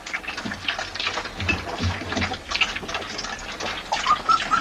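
Sheepdog puppies lapping milk from a dish: quick, irregular wet licking and slurping. A few short, high squeaks come near the end.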